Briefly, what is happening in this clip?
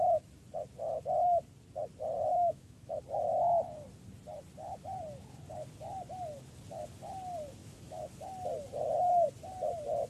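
Spotted dove (Spilopelia chinensis) cooing.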